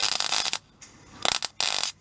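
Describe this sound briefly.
MIG welder arc crackling as a steel repair patch is butt-welded into a car's underside.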